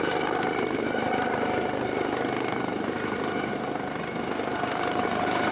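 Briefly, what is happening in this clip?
Coast Guard helicopter coming in to land: rotor noise with a steady high whine.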